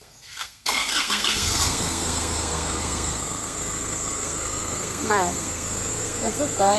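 Isuzu MU-X's diesel engine starting about half a second in. It runs at a raised idle for a couple of seconds, then settles to a steady idle.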